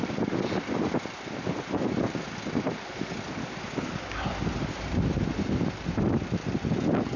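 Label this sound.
wind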